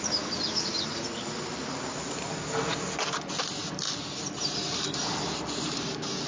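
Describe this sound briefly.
Aerosol spray paint can spraying onto a wall in long, steady hisses.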